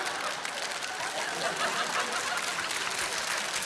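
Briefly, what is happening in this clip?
Studio audience applauding, dense and steady.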